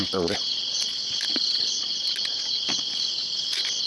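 A steady, high-pitched chorus of night insects such as crickets. A short bit of a man's voice comes right at the start, and a few light clicks are heard from handling.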